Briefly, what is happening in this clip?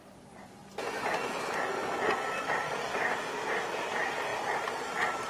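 Piko G-scale model of a BR 80 steam tank locomotive running slowly.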